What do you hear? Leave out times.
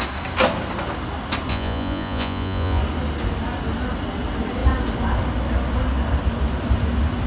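Renfe ex-class 440 electric multiple unit pulling out of the station: a steady low rumble of wheels on the track, with a slowly rising whine from the traction motors as it gathers speed.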